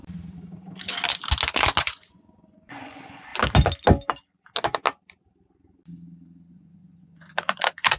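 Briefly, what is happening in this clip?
A car tyre rolling over and crushing plastic objects one after another, a series of sharp cracks and crunches.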